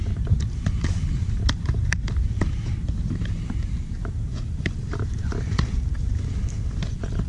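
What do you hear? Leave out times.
Steady low road rumble inside a moving car, with many scattered small clicks and rattles.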